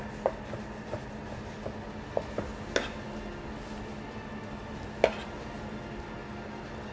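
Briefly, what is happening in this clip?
Chef's knife dicing tomato on a plastic cutting board: irregular light taps of the blade against the board.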